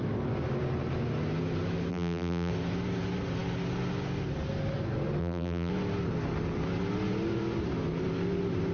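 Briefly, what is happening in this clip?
Hotmod dirt-track race car's engine at racing speed, heard from on board the car.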